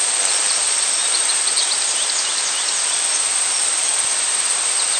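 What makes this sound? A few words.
outdoor ambience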